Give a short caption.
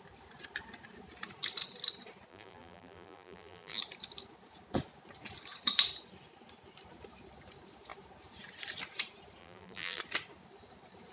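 Small plastic and paper school items being handled: scattered light clicks, taps and rustles.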